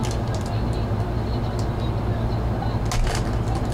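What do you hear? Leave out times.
Foil trading-card pack wrappers being torn open and crinkled by hand: faint, scattered short rustles.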